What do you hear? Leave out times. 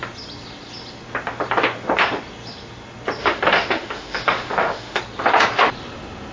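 A stiff sheet of dried rawhide drum skin being handled and flexed, crackling and rattling in irregular bursts.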